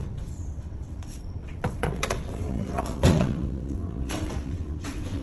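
Scattered knocks and bumps, the loudest about three seconds in, over a steady low hum typical of a ship's engines.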